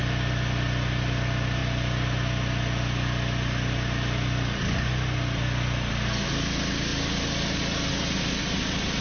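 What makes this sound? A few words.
pressure washer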